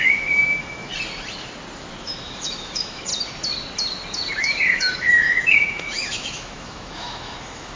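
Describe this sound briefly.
Great tit nestlings begging in the nest box as a parent feeds them.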